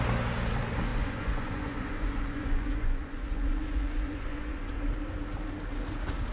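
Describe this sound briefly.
Road traffic passing on a city street, heard from a moving bicycle.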